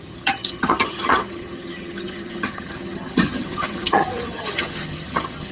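Chopsticks and spoons clinking and scraping against stainless-steel bowls and a steel pot during a meal, in scattered knocks. One clink a little past three and a half seconds in leaves a short metallic ring.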